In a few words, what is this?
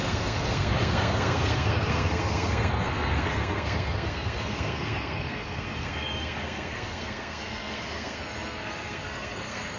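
freight train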